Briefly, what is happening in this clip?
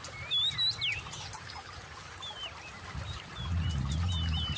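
Oriental magpie-robin singing a fast, unbroken string of short whistled notes that slide up and down, over the low rush of water spilling over a weir.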